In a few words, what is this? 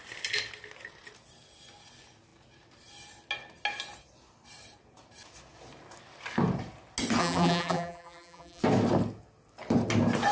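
ladle stirring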